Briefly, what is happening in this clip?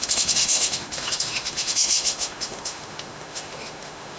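Goldfinches and a greenfinch at a garden seed table.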